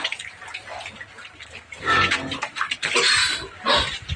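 A penful of piglets grunting and squealing as they jostle about, in irregular short noisy bursts with three louder ones about two, three and four seconds in.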